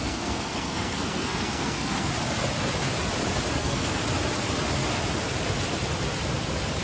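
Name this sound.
waterfall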